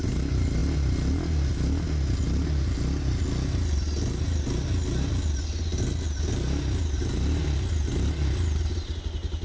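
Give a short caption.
Bajaj Pulsar 220F's 220cc single-cylinder fuel-injected engine heard at the exhaust.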